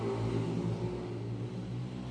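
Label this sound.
motor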